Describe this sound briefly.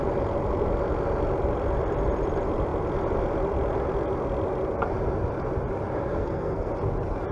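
Steady rush of riding wind on the microphone with the bicycle's tyres rolling on asphalt, a constant low rumble with a hum in it.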